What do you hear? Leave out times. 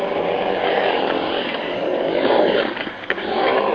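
Skateboard wheels rolling over a concrete skate bowl, a rough rumble that swells and fades as the boards pass, with a few sharp clacks.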